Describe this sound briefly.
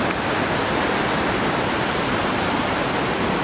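Steady rushing of a rain-swollen, muddy stream in flood, churning over rocks.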